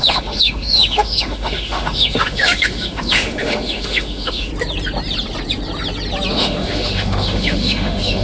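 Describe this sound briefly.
A flock of chickens clucking and chirping steadily while feeding.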